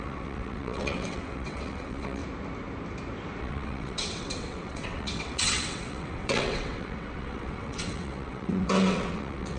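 Scattered light clicks and knocks of a screwdriver and cable being worked into a solar inverter's PV input terminal, the sharpest a little past halfway through, over a low steady room hum.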